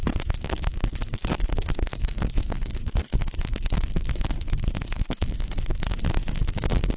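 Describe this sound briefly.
Harsh noise wall: a loud, dense wall of distorted static that fills the whole range from deep rumble to hiss and churns without change, broken only by brief momentary dropouts.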